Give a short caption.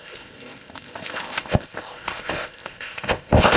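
A hardcover picture book being opened by hand.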